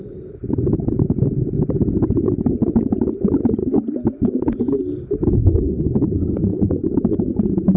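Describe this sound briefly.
Underwater sound picked up through a diver's camera housing: a scuba diver's exhaled bubbles rumbling in long bursts with short quieter breaks between breaths, and scattered sharp clicks throughout.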